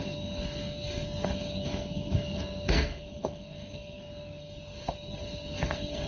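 Msemen dough being kneaded by hand on a countertop: soft pressing and knocking, with one loud thump about two and a half seconds in and a few lighter knocks after. A steady electrical hum runs underneath.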